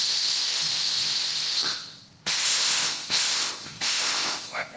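Air suspension on a 1968 GMC C10 pickup letting air out of its bags as the front lowers: a steady hiss of escaping air cuts off about two seconds in, then comes back as a series of short hisses while the valves are tapped.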